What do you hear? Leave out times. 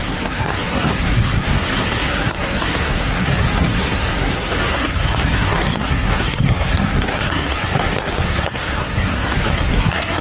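Light rain pattering on an umbrella overhead: a dense, even crackle of small drops.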